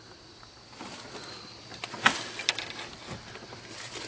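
A few light, sharp knocks and clicks over faint rustling, as someone moves about and handles things in an old wooden building.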